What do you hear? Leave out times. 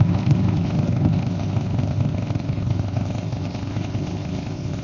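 Small petrol engine of a wooden longboat running steadily at an even speed, a loud, unchanging low drone as the boat travels upriver.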